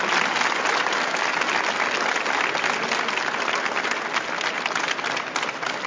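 Audience applauding: dense, steady clapping from many hands that thins and fades a little toward the end.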